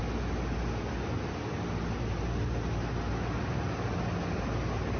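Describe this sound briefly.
Conveyor car wash tunnel machinery running: the cloth wrap brushes and their electric drive motors give a steady rushing noise over a low hum.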